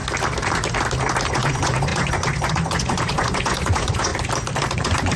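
A group of people clapping steadily, many quick, irregular claps overlapping.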